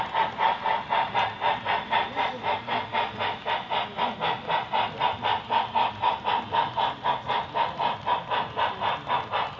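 Model freight train running past, with a steady, even rhythmic beat of about four pulses a second.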